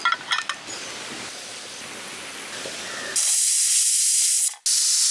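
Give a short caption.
A few metal clicks as the pressure cooker lid is handled.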